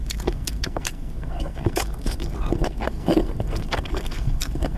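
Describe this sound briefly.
Close-miked eating of a sauce-soaked king crab seafood boil: wet chewing, lip smacks and small crunches throughout.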